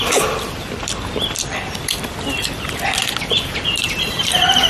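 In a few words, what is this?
animal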